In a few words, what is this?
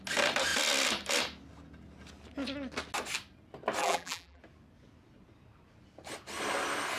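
power drill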